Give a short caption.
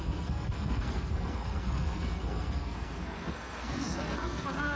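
Small motorboat under way: its engine running steadily with water rushing along the hull and wind buffeting the microphone.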